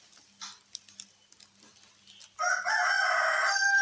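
A rooster crowing once, starting a little past halfway through and lasting about a second and a half, after a quiet stretch with only a faint hum and a few small clicks.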